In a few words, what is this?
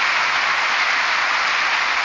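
audience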